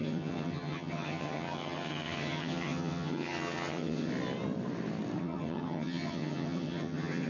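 Dirt bike engine revving during a motocross race, its pitch rising and falling as the rider works the throttle, loudest about three and a half seconds in.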